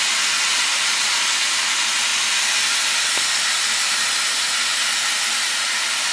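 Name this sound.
steam locomotive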